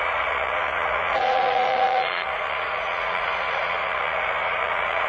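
Steady static-like hiss and low hum of a cockpit voice recording's background noise, with a brief two-note beep about one and a half seconds in that lasts under a second.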